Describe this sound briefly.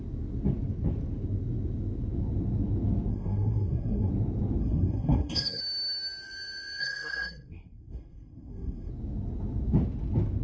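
Steady low rumble of an RA2 diesel railcar running slowly through a station, heard from the driver's cab.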